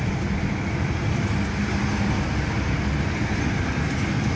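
Car engine and tyre noise heard from inside the cabin while driving at a steady speed: an even low rumble.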